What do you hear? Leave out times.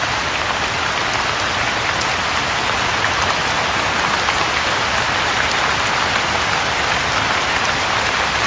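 Soft, steady rain falling onto the still surface of a pond and its grassy banks: an even hiss of many small drops, unchanging throughout.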